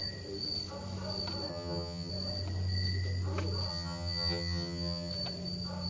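Crickets trilling steadily with a high, even tone, over a low steady hum, with faint distant voices and a few faint clicks.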